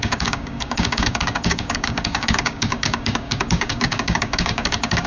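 Fast, irregular clicking of keys being typed on a keyboard, many strokes a second, cutting off suddenly just before the end.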